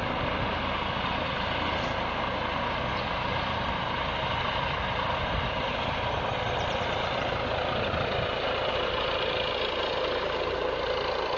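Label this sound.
engine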